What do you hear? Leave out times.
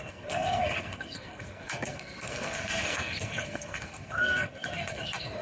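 Doves cooing over and over in the background, short repeated calls.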